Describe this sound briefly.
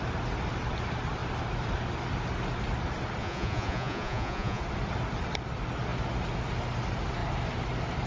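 Steady rushing roar of water released from Wolf Creek Dam, churning out at the foot of the dam.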